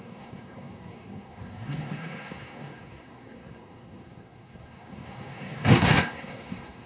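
Off-road Jeep engine running, swelling about two seconds in, with a short loud burst of noise about six seconds in.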